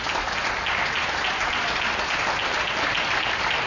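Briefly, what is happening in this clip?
Crowd of spectators applauding steadily, many hands clapping at once.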